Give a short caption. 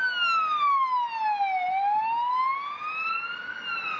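Several police sirens wailing at once, each slowly rising and falling out of step with the others, over road traffic. The sirens grow louder as the escort approaches and passes.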